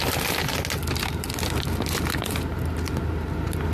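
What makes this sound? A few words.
snack bag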